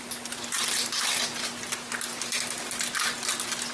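Communion bread being broken by hand: irregular crackling and crunching snaps, busiest about a second in.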